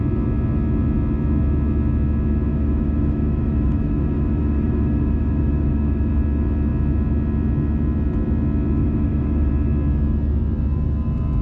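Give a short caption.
Airbus A320's turbofan engines heard from inside the cabin during the climb after takeoff.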